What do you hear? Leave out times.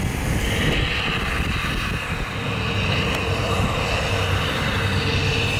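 John Deere tractor engine running steadily under load as it pulls a Pöttinger twin-rotor grass rake through mown grass, with a higher whine coming and going over the engine hum.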